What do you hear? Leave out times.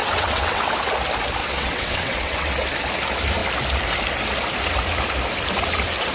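Steady, even background hiss.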